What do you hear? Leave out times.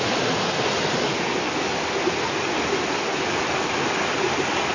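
Rushing water of a rocky stream, a steady, even rush.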